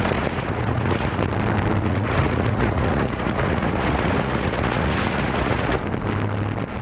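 Quadcopter drone's propellers running steadily, heard from the camera on board: a steady low hum under a rush of wind noise, dropping off just before the end.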